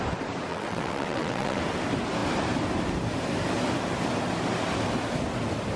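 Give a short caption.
Sea surf breaking and churning against rocks at the water's edge.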